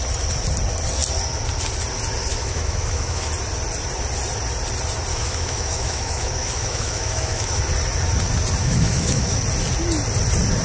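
Insects trilling in one steady, unbroken high-pitched note, over a low rumble.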